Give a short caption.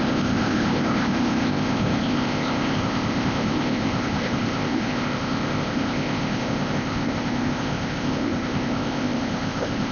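Steady low mechanical hum over a rumbling background noise.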